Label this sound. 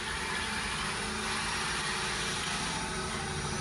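curtain motor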